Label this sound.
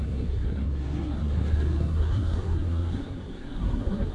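motorcycle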